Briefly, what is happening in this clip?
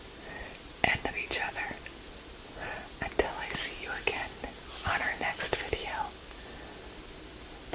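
A woman whispering softly, with scattered small clicks.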